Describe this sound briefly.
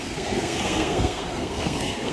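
Wind buffeting the microphone over sea waves washing against a concrete seawall.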